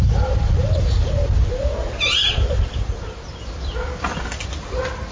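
Garden birdsong: two bright, quick bird calls, about two seconds in and again near the end, over a run of soft, low cooing from a dove. A low rumble sits underneath, heaviest in the first half.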